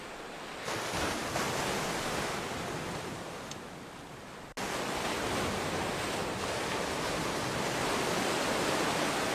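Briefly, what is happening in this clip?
Sea waves breaking and washing against a rocky shore.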